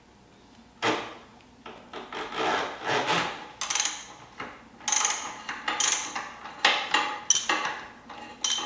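Socket ratchet on an extension, worked in short strokes to loosen an oil filter: a run of raspy ratchet clicks and scrapes, starting about half a second in.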